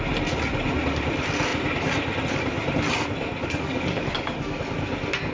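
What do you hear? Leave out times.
Steel trowel scraping mortar and knocking on clay bricks as they are laid, with short sharp taps scattered through, over the steady drone of an engine running throughout.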